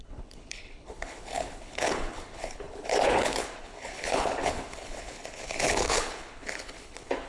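Plastic packaging wrap being pulled off and crumpled by hand: irregular crinkling and rustling with several louder tearing surges, and a brief sharp noise right at the end.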